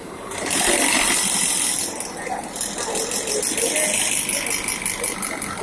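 Yarn doubling machine running: a loud hiss comes in about half a second in, then settles into a fast, even ticking.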